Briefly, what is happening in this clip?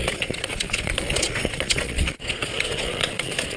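Roller skis rolling on asphalt, with frequent sharp clicks of ski pole tips striking the road as several skiers skate and pole uphill.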